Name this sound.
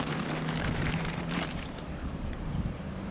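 paper bag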